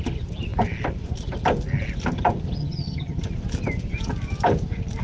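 Knocks and rattles of a cast net with chain weights being handled against the wooden deck of a boat as fish are picked out, the loudest knock near the end. Birds call in the background.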